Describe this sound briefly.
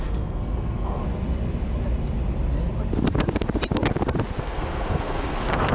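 A pickup truck driving on a gravel road.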